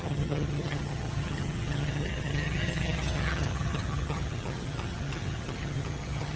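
Large diesel engine of a sleeper coach idling steadily, a low, even hum.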